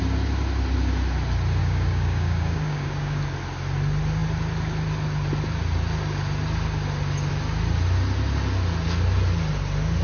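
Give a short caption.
A Toyota LandCruiser 100 Series four-wheel drive's engine pulling the vehicle through a river crossing.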